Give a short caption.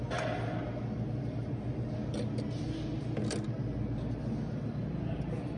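Steady low machine hum.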